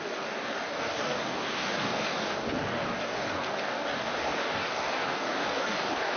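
Sea water washing steadily, with wind buffeting the microphone and a few faint clicks about halfway through.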